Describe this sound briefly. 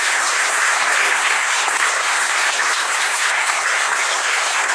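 Audience applauding.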